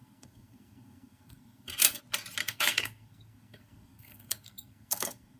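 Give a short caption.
Small handling sounds from an opened smartphone being worked on: scattered sharp clicks and taps, and several short rustling bursts as adhesive tape strips are peeled and pressed onto the battery. A steady low hum runs underneath.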